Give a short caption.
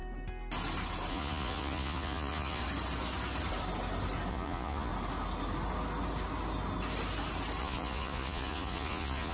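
Water gushing into a bathtub in a steady, loud stream, as from a tap running full while a dog is rinsed.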